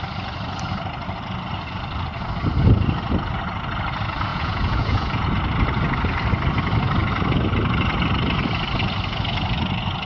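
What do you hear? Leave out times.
Diesel engines of ChME3 shunting locomotives working under load as they haul and push a freight train: a steady engine sound with some rumble of wagons.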